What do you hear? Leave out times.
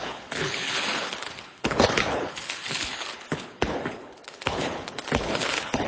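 Fireworks going off in a rapid, unbroken barrage of bangs and crackles.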